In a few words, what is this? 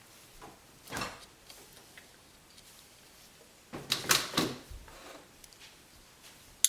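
spoon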